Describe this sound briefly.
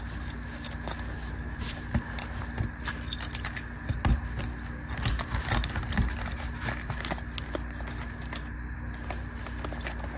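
Small metal tools and their case being handled: scattered light clicks and rattles.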